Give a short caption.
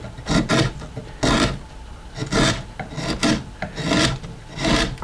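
Hand wood-carving chisel cutting across the grain of a pine board.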